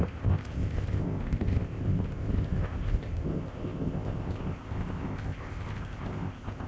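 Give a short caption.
Wind buffeting the microphone of a camera on a mountain bike riding fast downhill, with the tyres rolling over a dirt trail and small knocks and rattles from bumps throughout.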